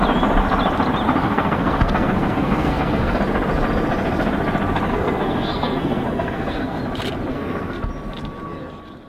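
BR Britannia class two-cylinder 4-6-2 steam locomotive 70013 working a passenger train: a loud, dense rumble and rush of exhaust and running gear that slowly drops and fades out in the last second.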